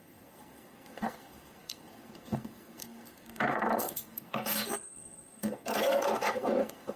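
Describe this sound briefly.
Metal parts of an old No. 4 hand plane clinking, clicking and scraping as they are handled and taken apart: the lever cap, blade irons and frog being lifted off and set down, in irregular clusters of sharp metallic clinks.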